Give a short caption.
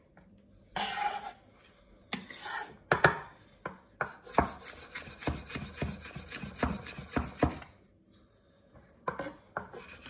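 Chef's knife cutting a green chilli on a wooden chopping board. First a few scattered knocks and a short scrape of the blade.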